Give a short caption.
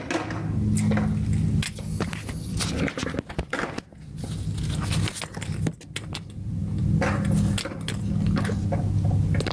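Old engine oil draining from a Toyota Prius's sump into a plastic drain pan, with frequent small clinks and scrapes of tools and the pan being handled.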